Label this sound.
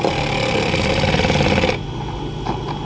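milk frother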